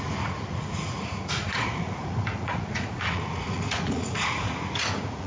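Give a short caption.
Scattered sharp clicks and clinks of surgical instruments being handled on an instrument table, about eight in all, over a steady low hum.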